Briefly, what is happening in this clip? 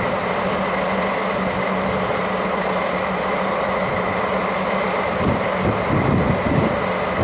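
A JNR Class DD51 diesel locomotive's twin diesel engines idling steadily after start-up, a constant hum with a high steady whine.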